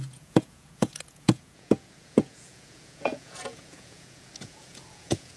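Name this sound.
wooden pole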